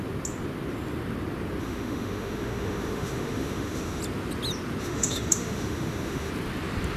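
Small songbirds giving short, high chirps: a few scattered ones, then a quick cluster about four and a half to five and a half seconds in, over a steady low background noise.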